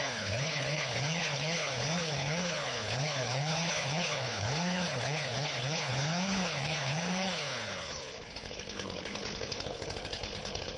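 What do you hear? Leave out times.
Two-stroke chainsaw cutting at the base of a tree trunk.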